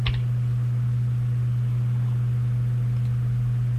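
Steady low electrical hum, with two short keyboard clicks right at the start as an item number is typed.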